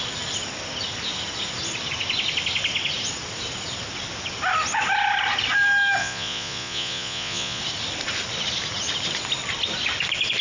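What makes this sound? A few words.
rooster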